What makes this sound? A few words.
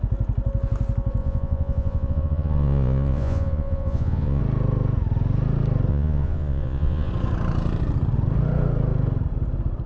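motorcycle engine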